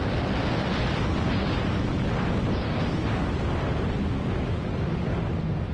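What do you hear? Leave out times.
Snowmobile engine running steadily at speed under a dense rushing noise.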